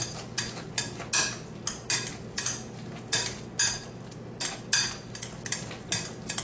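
Wire potato masher working cooked russet potatoes in a glass bowl, its metal head clinking against the glass at about two strokes a second.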